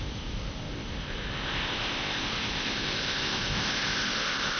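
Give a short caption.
High-pressure water jets of a touchless car wash spraying the car, heard from inside the cabin.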